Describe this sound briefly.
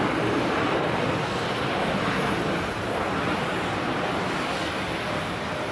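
Jet airliner passing.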